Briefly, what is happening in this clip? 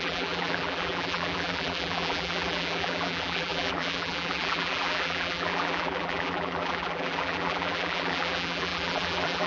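Steady, loud wind rush on the microphone of a motorbike riding along at speed, drowning out the engine and road noise.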